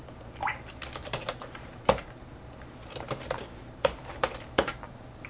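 Computer keyboard keys being typed: an irregular run of separate key clicks, with one louder keystroke about one and a half seconds in.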